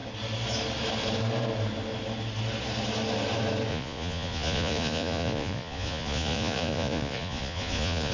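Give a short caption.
1993 Ford Mustang GT's 5.0-litre V8 running on its first start on a newly installed Holley Terminator X fuel injection. It runs unevenly.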